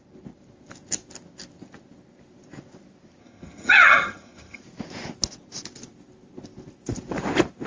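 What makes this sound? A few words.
dog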